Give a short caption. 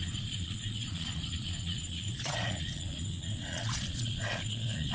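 Hands digging and scooping through wet mud: faint, irregular squelches.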